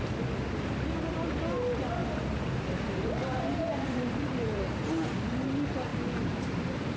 Pl. des Vosges, Paris, France - AMB PARIS EVENING PLACE DES VOSGES FOUNTAINS MS SCHOEPS MATRICED
This is a recording of the famous 'Place des Vosges' located in the 3th district in Paris. Microphones are pointed in the direction of the water fountains. I used Schoeps MS microphones (CMC5 - MK4 - MK8) and a Sound Devices Mixpre6.